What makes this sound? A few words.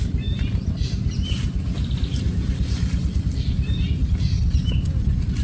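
birds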